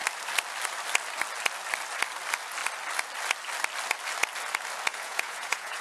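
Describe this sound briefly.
Hall full of delegates applauding.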